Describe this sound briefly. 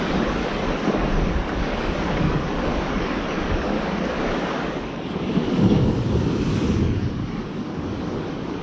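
Strong gusty wind buffeting the microphone over sea waves breaking and washing against shore rocks.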